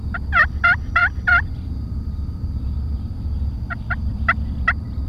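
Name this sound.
turkey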